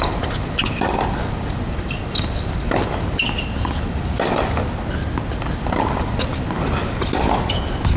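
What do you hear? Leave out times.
Tennis ball struck by racquets and bouncing on an outdoor hard court during a rally.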